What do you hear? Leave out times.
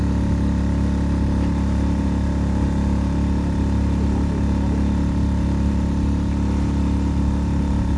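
Outboard motor on an inflatable boat running steadily under way, a constant engine hum.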